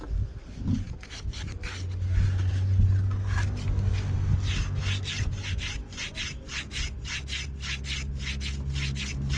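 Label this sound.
file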